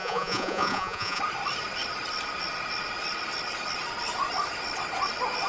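Insects trilling steadily in a fast, even pulse, with scattered short bird chirps. Near the start comes a single drawn-out call that rises and then holds for under a second, followed by a brief rough, lower sound.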